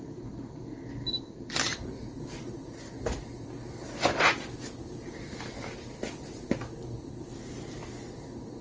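Spoon clicking and scraping against a plastic bowl and silicone muffin mould while scooping sticky marshmallow Rice Krispie mixture: a handful of short light clicks over faint steady room noise, the loudest about four and a half seconds in.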